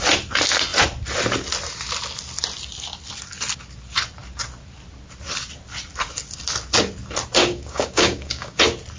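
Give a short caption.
Hands kneading, squeezing and stretching a lump of slime packed with foam beads, giving quick, irregular crackles and pops.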